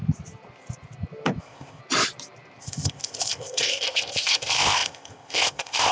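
Crinkly wrapper being handled, giving bursts of crinkling and crackling that start about two seconds in and grow denser toward the end, after a few light clicks of cards being handled.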